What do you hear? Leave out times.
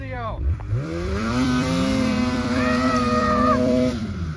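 Two-stroke snowmobile engine revving while the sled sits stuck in deep snow.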